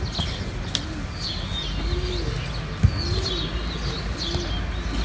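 Birds chirping: short high calls repeating about once a second, with two soft knocks, one about two and a half seconds in and one near the end.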